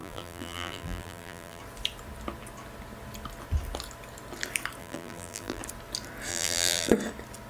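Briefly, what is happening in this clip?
Close-miked eating of fufu with okra stew by hand.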